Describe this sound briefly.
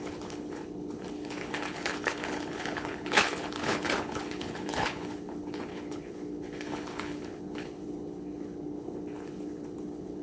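Plastic bag of a tortilla pack rustling and crinkling as it is cut open and the tortillas are pulled out. It comes in bursts.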